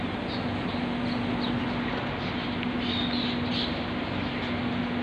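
A handful of short, high bird chirps, spaced out, over a steady hiss of background noise and a constant low hum.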